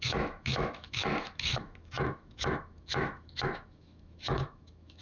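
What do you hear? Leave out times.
Chef's knife slicing onion and chili peppers on a wooden cutting board.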